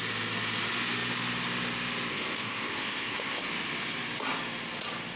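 An engine idling steadily, with four sharp metallic clicks in the second half as the bolt and padlock on a steel pad-mounted transformer cabinet are fastened.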